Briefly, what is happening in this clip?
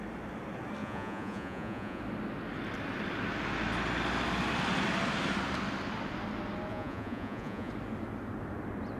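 Twin jet engines of a Boeing 777-200 at takeoff power as the airliner climbs out.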